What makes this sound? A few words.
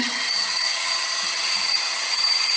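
rotary tool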